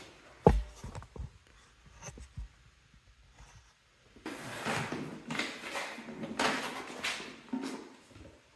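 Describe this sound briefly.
Handling and workshop noises.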